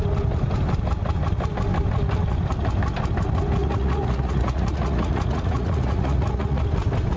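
Landini Bufalo vintage tractor's single-cylinder hot-bulb (testa calda) two-stroke engine running steadily with an even, rapid beat of firing strokes while the tractor drives itself in circles with no one at the wheel.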